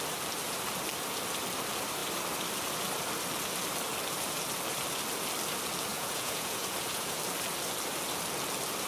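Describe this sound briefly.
Heavy rain pouring onto a flat rooftop, a steady, even hiss of splashing drops.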